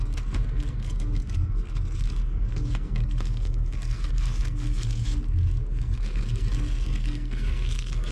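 Ribbon loops of a handmade bow, satin and metallic ribbon, rustling and crinkling irregularly as hands fluff and adjust them.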